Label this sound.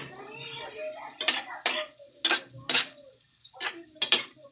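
wok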